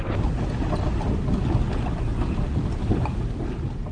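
Wind noise on a handheld camera's microphone while riding a bicycle: a steady, low rushing rumble.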